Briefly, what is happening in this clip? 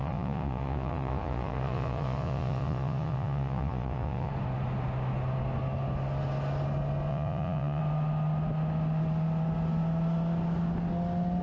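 A vehicle engine running at a steady cruise under heavy wind and road noise.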